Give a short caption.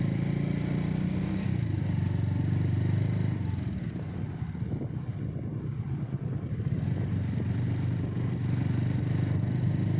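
Motorcycle engine running under way, its note swelling and easing several times as the throttle opens and closes.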